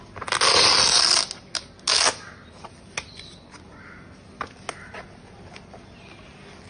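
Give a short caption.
A Victorinox cutlery bag being opened by hand.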